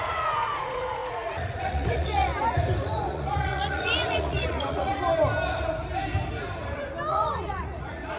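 A basketball dribbled on a hardwood gym floor, repeated thuds starting about one and a half seconds in, with sneakers squeaking on the court and voices of players and spectators.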